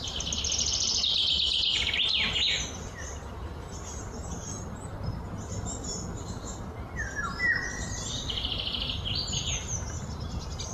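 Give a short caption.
Outdoor ambience of high, rapid trilling calls.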